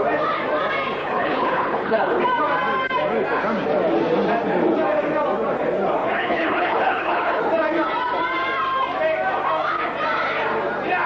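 Crowd of spectators in a large hall, many voices talking and calling out at once without a break, with no single voice standing out.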